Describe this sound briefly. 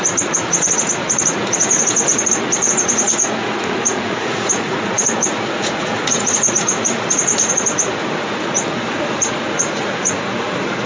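Kittens scuffling and playing on blankets and crumpled paper, making stop-start rustling and crinkling with a few light knocks.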